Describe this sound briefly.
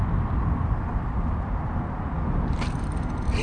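Wind buffeting the microphone as a steady low rumble.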